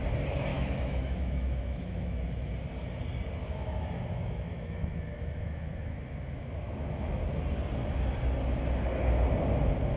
關渡大橋, Tamsui Dist., New Taipei City - Traffic Sound
The Bridge, Traffic Sound
Zoom H4n+Contact Mic